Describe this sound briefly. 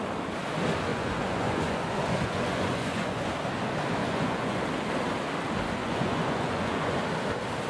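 Ocean surf: small waves breaking and washing up a sandy beach in a continuous, fairly steady rush of water.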